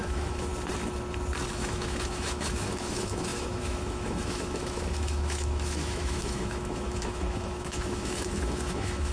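Scattered crinkles and sharp clicks of a plastic-wrapped parcel being handled and opened, over a steady low hum.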